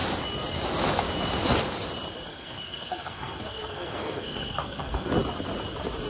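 A steady chorus of insects such as crickets, with several thin high whining tones held evenly, over a faint outdoor hiss. A few soft knocks or rustles come in the first two seconds.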